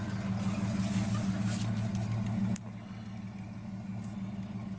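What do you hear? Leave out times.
A 1987 Chevy S10 pickup's 4.3 V6 engine, fitted with a four-barrel carburettor, runs steadily as the truck drives, heard from inside the cab.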